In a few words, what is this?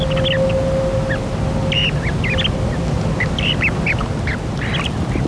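birds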